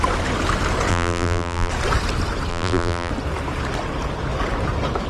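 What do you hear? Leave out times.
Steady wash of sea water against shore rocks, with a low rumble of wind on the microphone.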